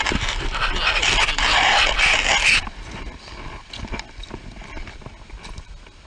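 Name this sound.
breathing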